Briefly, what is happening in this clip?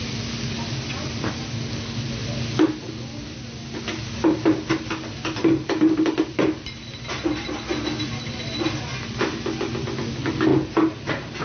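Metal spatulas clinking and scraping on a hot steel teppanyaki griddle, the knocks coming in quick runs.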